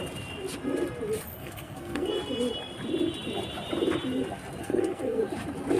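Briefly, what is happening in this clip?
A flock of domestic pigeons cooing, many overlapping low, warbling calls going on without a break.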